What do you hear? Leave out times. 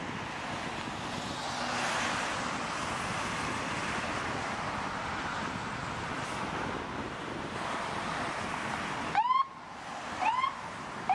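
Fire engine's Q siren.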